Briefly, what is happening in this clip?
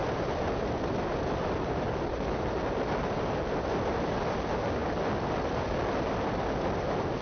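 Motorcycle riding along at steady speed: engine and wind rush over the camera blend into one loud, steady noise with no distinct engine note.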